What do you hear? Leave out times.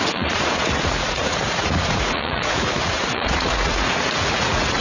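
Heavy rain pouring onto a flooded street with floodwater running across it, a steady hiss.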